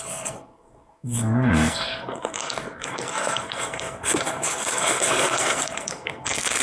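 A clear plastic bag crinkling and rustling while a bagged model caboose is pulled from its styrofoam packaging, with small clicks and scrapes of foam. It starts about a second in and grows louder near the end.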